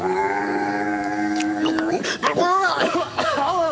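A voice holding one long, steady note for nearly two seconds, then a run of wordless vocal sounds that wobble up and down in pitch.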